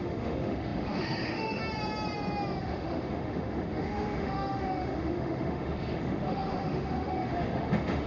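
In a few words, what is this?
subway train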